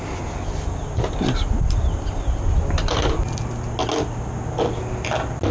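Irregular clicks and light knocks, about seven of them, of hand tools being picked up and set down on a plastic table.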